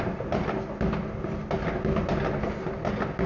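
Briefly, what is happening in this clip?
Fireworks and firecrackers going off.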